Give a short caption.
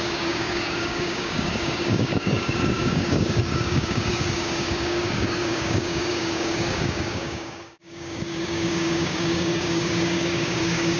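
Jet engines of a Contour Airlines Embraer ERJ regional jet, its twin rear-mounted turbofans making a steady rush and whine on approach and landing.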